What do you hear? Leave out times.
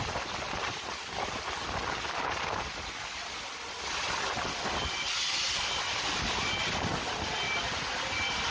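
Heavy rain and strong gusting wind of a thunderstorm.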